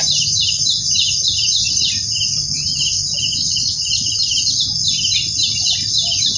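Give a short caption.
Insects trilling steadily and shrilly, with birds calling repeatedly over them.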